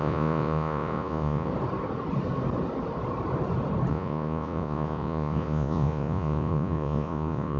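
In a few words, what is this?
rumble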